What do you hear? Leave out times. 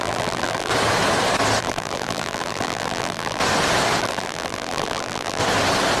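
Heavy rain falling steadily: a dense, even hiss of water that does not let up.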